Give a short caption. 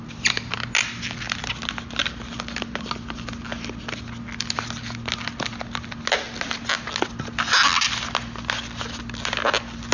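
Latex modelling balloons being twisted and handled, giving many short rubbery squeaks, creaks and clicks.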